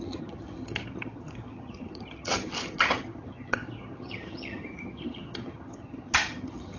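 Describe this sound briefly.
Eating river snails: scattered sharp clicks and wet smacks from the shells and the mouth as the snail meat is picked out with a toothpick and eaten. A faint low hum runs underneath.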